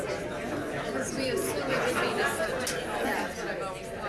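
Many people talking at once in small table groups: a steady hubbub of overlapping conversation. A single brief click sounds about three seconds in.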